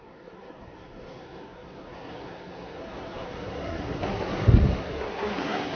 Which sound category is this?
Sound effects > Vehicles